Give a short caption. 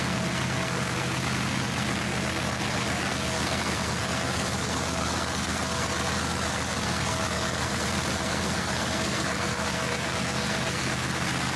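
Airboat's Chevrolet engine and caged propeller running.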